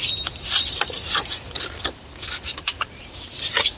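800-grit wet-or-dry sandpaper being wrapped tight around a wooden block: short, irregular crackles and rustles of paper being pressed and folded by hand.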